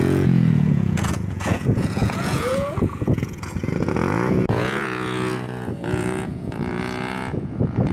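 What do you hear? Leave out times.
Small motorcycle engines revving and passing as riders hold wheelies, the engine note rising and falling in pitch.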